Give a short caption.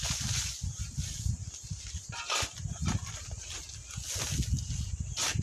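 Long-handled garden tool scraping and scooping wood ash in a metal wheelbarrow, with irregular scrapes and knocks throughout.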